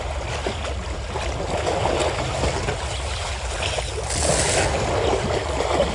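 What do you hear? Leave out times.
African elephants wading and wallowing in a waterhole: steady sloshing and splashing of water, with a few sharper splashes now and then as the calves roll and thrash in the shallows.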